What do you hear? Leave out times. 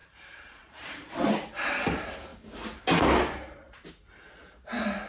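A few knocks and thuds from workout equipment being handled in a small room.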